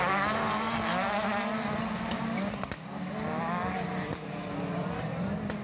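Several rallycross Supercars racing past at high revs, their engines rising and falling in pitch through the gears, with a few sharp cracks.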